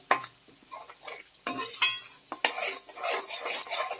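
Metal spatula stirring and scraping coconut and ginger-garlic paste frying in ghee and oil in a steel kadai, the paste sizzling, with irregular scrapes and clinks of the spatula against the pan.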